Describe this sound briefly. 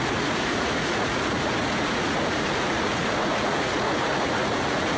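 Steady rush of wind and road noise from a Ducati Scrambler motorcycle riding at highway speed, with no distinct engine note standing out.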